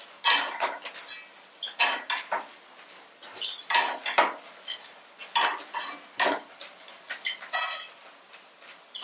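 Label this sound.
utensil on pot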